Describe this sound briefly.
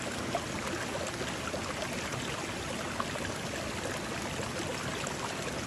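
Rocky forest stream rushing over boulders and small cascades, a steady rush of water broken by three brief dropouts and louder in its last stretch.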